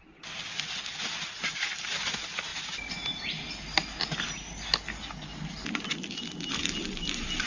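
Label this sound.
campfire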